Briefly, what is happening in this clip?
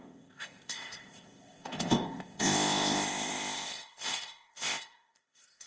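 Pneumatic air hammer driving a knock-in valve guide into a cast-iron 454 big-block Chevy cylinder head.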